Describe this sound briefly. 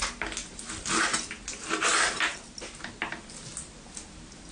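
Kitchen knife slicing raw pork neck on a wooden cutting board: rasping sawing strokes through the meat, broken by irregular sharp knocks as the blade meets the board.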